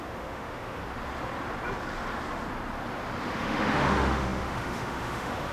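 Outdoor street ambience with a low steady rumble; a vehicle passes, its sound swelling and fading about four seconds in.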